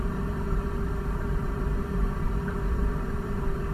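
Steady low hum with a faint hiss: background noise of the recording setup, with no other event standing out.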